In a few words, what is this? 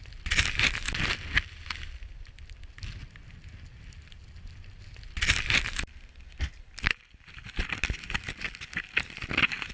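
handling noise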